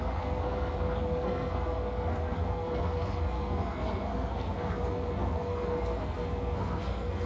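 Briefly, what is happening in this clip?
Rubber-tyred Tokyo Monorail car running at speed, heard from inside the cabin.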